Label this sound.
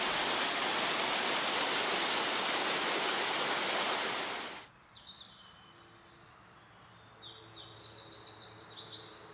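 stream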